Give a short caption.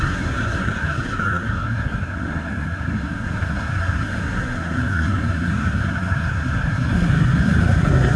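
Utility side-by-side's engine running under load as it drives through shallow floodwater, with water churning around the wheels.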